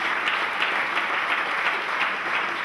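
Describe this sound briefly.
Audience applauding: many people clapping together steadily.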